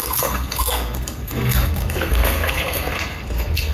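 People eating mouthfuls of popcorn, crunching and chewing, with popcorn rustling as hands dig into plastic bowls; short crisp clicks come scattered throughout.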